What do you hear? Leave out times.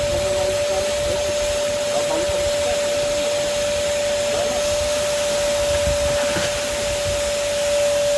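Vacuum cleaner running steadily with a constant whine over a hiss, cleaning a car's interior.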